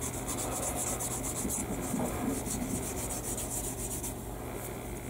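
Small hobby file rasping in quick short strokes across a plastic model-kit part, smoothing off the sprue attachment points. The strokes come fast for about two seconds, then turn fainter and more spaced out.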